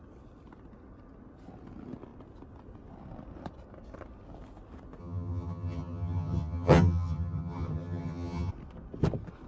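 Opel Antara car door being shut: one heavy thump about seven seconds in, then two sharper knocks about half a second apart near the end.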